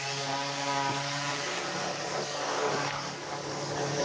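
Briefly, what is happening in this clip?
Electric random orbital sander running continuously while lightly scuff-sanding a Douglas fir board, its hum wavering in pitch as it is pressed and pushed along the wood.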